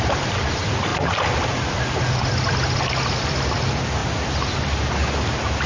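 Canoe paddles dipping and splashing in calm lake water, with scattered soft strokes and one louder, sharper stroke about a second in, over a steady low rumble.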